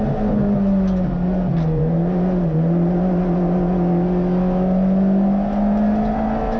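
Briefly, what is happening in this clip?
Engine of an RS1400-class hillclimb car heard from inside the cabin, running hard at high revs on a climb.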